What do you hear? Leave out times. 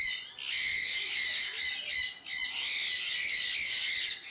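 A flock of sun conures screeching: shrill, harsh calls that overlap almost without a break.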